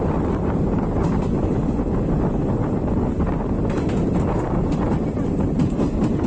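Wind buffeting the microphone on a moving passenger train, over the steady rumble of the train running along the rails, with a few sharp clicks in the second half.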